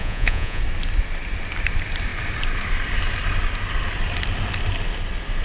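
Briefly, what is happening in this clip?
Wind rumbling on the microphone of a handlebar-mounted camera on a bicycle ridden through snow.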